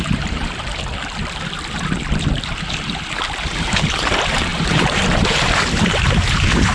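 Creek water running, with wind buffeting the microphone; the gusty rumble gets louder over the second half.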